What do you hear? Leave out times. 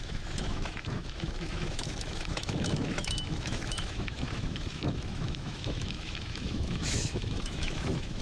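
Mountain bike riding fast down a rocky dirt trail: tyres crunching over gravel and loose stones, the bike rattling over the bumps, with wind buffeting the handlebar-mounted microphone.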